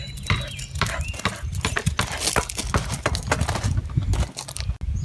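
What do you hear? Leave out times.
Irregular footsteps scuffing and crunching on a paved and gravel driveway.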